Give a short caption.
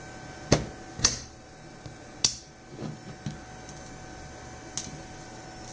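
Machined steel lathe-chuck parts being handled on a workbench: irregular metal clinks and knocks as they are turned and set down.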